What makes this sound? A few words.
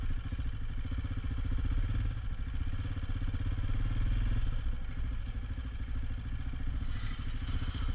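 motorcycle engine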